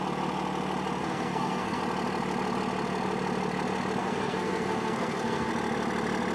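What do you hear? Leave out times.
Dodge Ram pickup's twin-turbo Cummins diesel engine idling steadily.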